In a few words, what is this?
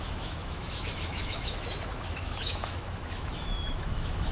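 moorhen chick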